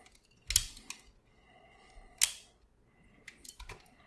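Plastic clicks and snaps from the joints and panels of a Transformers Masterpiece MP-44 Optimus Prime figure being worked by hand as its arm is folded in. Two sharper clicks come just under a second and about two and a half seconds in, with a few light ticks near the end.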